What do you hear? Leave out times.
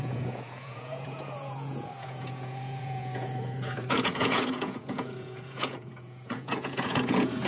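L&T-Komatsu PC200 hydraulic excavator: a steady engine hum with a brief rise and fall in pitch.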